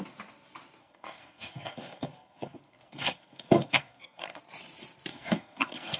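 Handling noise from rummaging in a cardboard box of firework packets: irregular rustles, crinkles and light knocks of plastic-wrapped packets and cardboard.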